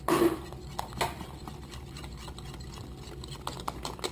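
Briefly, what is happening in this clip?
Wire hand whisk beating eggs and icing sugar in a plastic bowl: a stirring swish with sharp clicks and taps of the whisk against the bowl.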